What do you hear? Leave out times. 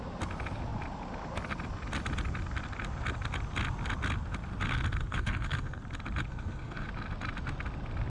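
Wind buffeting the microphone while cycling along a road.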